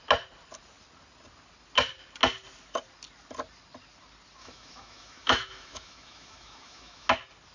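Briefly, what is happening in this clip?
A wooden mallet knocking a chisel into a green bamboo pole to cut a notch. The knocks are sharp and come in pairs and threes with short pauses between.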